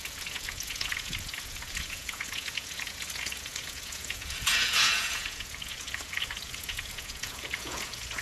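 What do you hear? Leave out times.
Battered oyster fritters deep-frying in hot oil at about 350°F: a steady crackling sizzle.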